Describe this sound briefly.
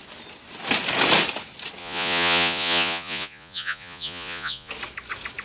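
A small metal blade scraping the skin off pointed gourds (parwal) in short, repeated strokes.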